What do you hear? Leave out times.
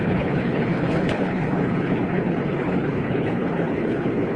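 Steady road and engine noise inside a moving car's cabin.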